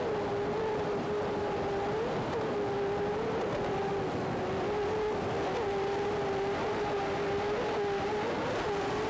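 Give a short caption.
Steady, loud engine drone at high power over rushing noise.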